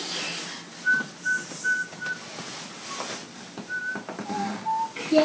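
Soft whistling by a person: four short, quick notes on one pitch, then a few more short notes, the last ones lower.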